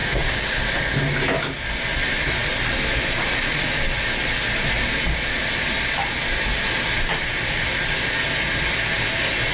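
A steady, loud hiss, with a few light clicks and knocks of small items being handled.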